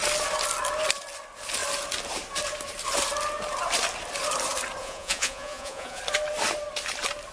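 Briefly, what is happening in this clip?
A pack of rabbit hounds baying in full chase, several dogs' drawn-out cries overlapping one another, with sharp crackles of dry brush and twigs close by.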